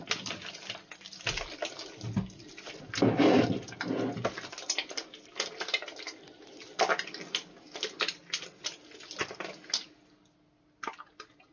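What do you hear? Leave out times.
Slime being kneaded and squeezed by hand as a white cream is worked into it: irregular wet squelches and sticky pops.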